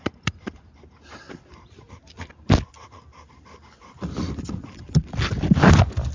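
A dog panting and snuffling up against the microphone in the second half, after a few sharp clicks and taps near the start, the loudest one about three seconds in.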